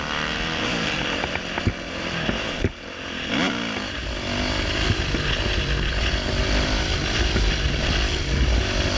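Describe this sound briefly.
Dirt bike engine under hard throttle, revving up and down through the gears, with a heavy low wind rumble on the helmet camera.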